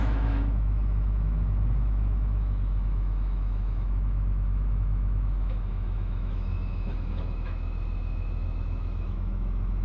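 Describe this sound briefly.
Diesel engine of a wheel loader running under load as it lifts a pickup truck on its forks.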